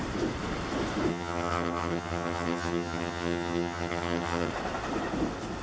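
New Jersey Transit passenger coaches rushing past at speed: a steady rumble with repeated clatter of wheels on rail, easing off near the end as the last car clears, over the hiss of rain.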